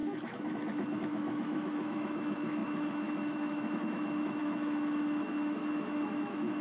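RepRap Prusa Mendel 3D printer running mid-print: its stepper motors whir steadily as the hot end moves over the part, with a thin high tone joining about half a second in.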